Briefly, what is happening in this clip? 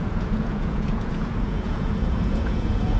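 Electric city tram at a stop: a steady low rumble and hum, with wind buffeting the microphone.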